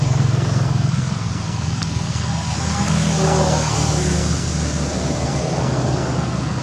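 A motor vehicle's engine running close by: a steady low rumble.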